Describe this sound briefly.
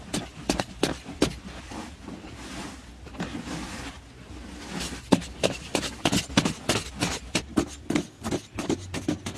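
Two people chopping hard clay soil with hand-held digging sticks.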